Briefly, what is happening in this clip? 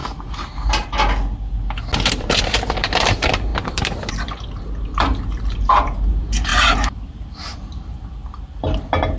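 Cooking sounds: a metal spoon scraping and knocking pasta in tomato sauce out of a saucepan into a glass dish, with wet slides and plops, clinks of the spoon and dish, and packets rustling.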